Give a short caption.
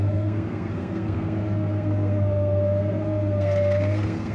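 Komatsu PC200 excavator's diesel engine and hydraulics running under load, a steady drone whose pitch wavers slightly as the grapple works.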